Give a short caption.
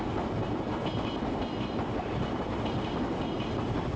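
Odakyu Line trains running over a level crossing, wheels clattering over the rail joints, with the crossing's warning bell ringing.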